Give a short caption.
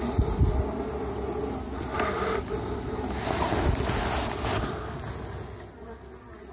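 Honey bees buzzing steadily around a hive entrance, with a few brief rustles of handling part-way through.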